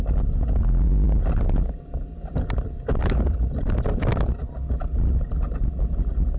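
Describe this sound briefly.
Loud, steady low rumble and rattle picked up by a camera mounted on a moving wheelchair.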